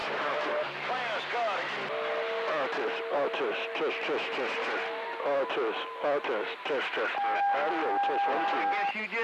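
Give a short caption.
Radio receiver on a busy CB channel: several faint, garbled voices overlapping under constant static.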